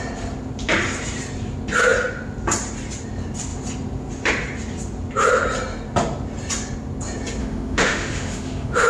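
Soft thumps of knees and sneakers landing on a yoga mat over a hard floor, about one a second, with short forceful exhales between them, as a person drops to the knees and stands back up in alternating kneeling lunges.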